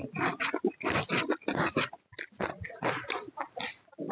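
Close-miked chewing of a chicken-filled steamed taipo bun: a quick, irregular run of short mouth noises, several a second.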